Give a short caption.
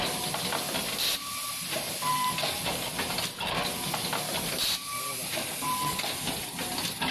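Automatic cable foil-stripping and wire-twisting machine running.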